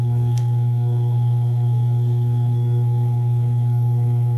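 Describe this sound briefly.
Steady low hum of an industrial sewing machine's electric motor running idle, with a few faint clicks of scissors snipping cloth.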